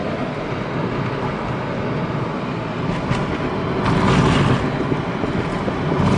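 Road and engine noise heard inside a moving Proton car's cabin: a steady low rumble that swells louder twice, about halfway through and again near the end.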